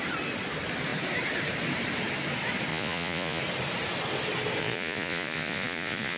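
Steady rushing noise of a large waterfall and its river.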